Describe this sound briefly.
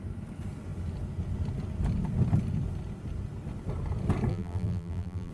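Low rumble of a car driving slowly, heard from inside the cabin.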